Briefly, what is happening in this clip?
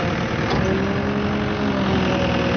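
Concrete pump's engine running under load while pumping concrete.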